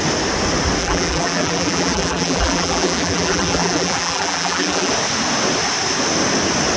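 Steady rushing of wind through the cloud forest canopy, with a constant high hiss running over it.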